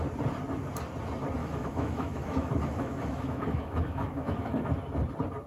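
Miele W1 front-loading washing machine, a model without a sound-insulation package, turning its drum during the wash. The rotation gives a steady rumble, with irregular soft thuds as the wet laundry tumbles. The drum stops just before the end and the sound drops away.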